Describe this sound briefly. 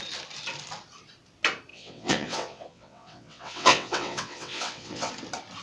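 Kitchen handling sounds: sharp knocks and clicks of dishes and utensils, between three stretches of rustling.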